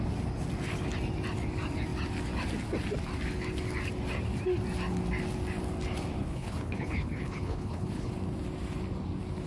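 Pug puppy giving two brief, faint whimpers, about three and five seconds in, amid soft scuffling in the grass and a faint steady hum.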